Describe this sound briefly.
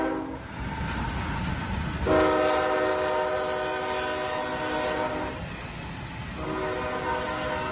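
CSX freight locomotive's air horn blowing seven blasts, some long and some short, as the train approaches and passes a grade crossing.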